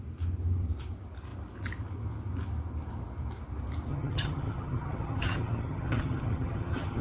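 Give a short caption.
A person chewing food close to the microphone, with short mouth clicks at irregular intervals, over a steady low rumble.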